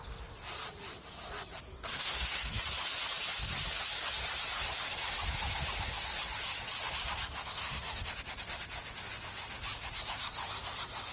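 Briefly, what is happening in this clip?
Paintbrush bristles rubbing across a stretched canvas, blending wet paint in irregular strokes.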